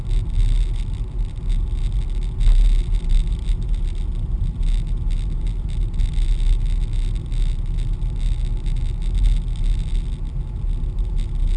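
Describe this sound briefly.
A car driving along a country lane, heard from inside the cabin: a steady low rumble of engine and tyre noise.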